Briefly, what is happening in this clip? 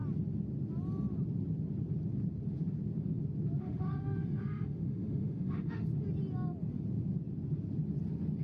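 Steady, loud roar of an airliner's engines and airflow heard inside the passenger cabin during the climb after takeoff.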